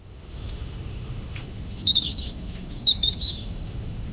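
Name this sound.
bird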